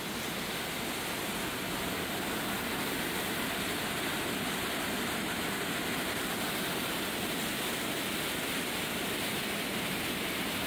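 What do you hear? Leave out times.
A muddy creek in flood, rushing and churning in whitewater under a bridge: a steady, loud water noise.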